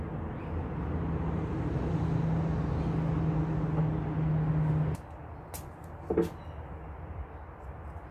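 A steady, low motor hum, engine-like, that cuts off abruptly about four and a half seconds in. A few light clicks and one short louder sound follow.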